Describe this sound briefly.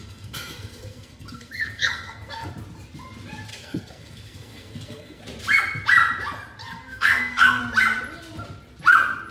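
Maltese puppies giving short, high-pitched yips and little barks while play-wrestling, in clusters.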